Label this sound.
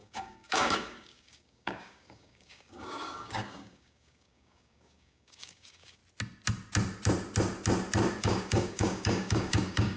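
hammer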